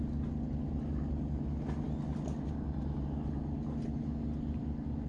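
A steady low engine hum, like a motor running at idle, with a few faint ticks about one and a half and three and a half seconds in.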